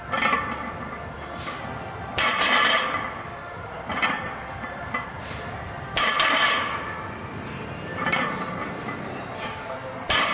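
A 315 lb barbell loaded with steel plates being deadlifted rep after rep: the plates clank and rattle on the sleeves as the bar is set down on the floor and pulled up again, a louder clank about every four seconds with a lighter one between.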